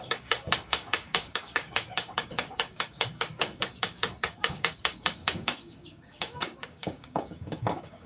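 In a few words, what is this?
tool tapping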